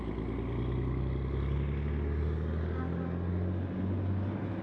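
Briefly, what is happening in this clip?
Volvo F16 truck's 16-litre straight-six turbodiesel pulling away under load.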